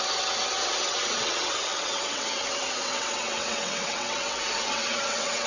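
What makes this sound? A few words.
electric motor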